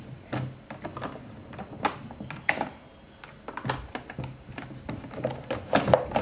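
Hands handling the plastic tubing and filter housings of an RO water purifier: scattered clicks, taps and knocks of hard plastic parts being pushed and fitted, with a louder cluster of knocks about five and a half seconds in.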